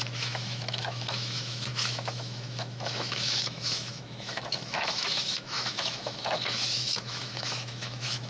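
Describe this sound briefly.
Paper and card rustling, with small irregular taps and crinkles, as the pages, tags and pockets of a handmade paper journal are handled and turned.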